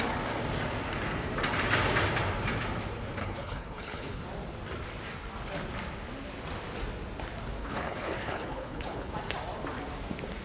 In der Stadtbibliothek. Der Klang von Bücherwagen und elektronischen Registriergeräten, Stimmen und Schritten in der ansonsten gedämpften Grundatmosphäre.
Inside the city library.
Projekt - Stadtklang//: Hörorte - topographic field recordings and social ambiences